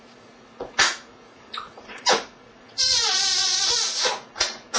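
African grey parrot vocalising: a few short, sharp, breathy sounds, then a longer wavering call about two and a half seconds in that rises in pitch, followed by more short sounds near the end.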